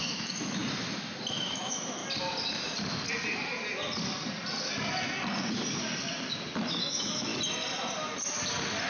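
Indoor basketball game on a hardwood court in an echoing hall: the ball bouncing, sneakers squeaking on the floor again and again, and a sharp knock about six seconds in.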